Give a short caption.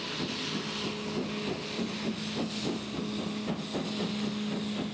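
Small industrial steam tank locomotive working a train of wagons, with steady exhaust beats and a hiss of steam over a continuous low drone.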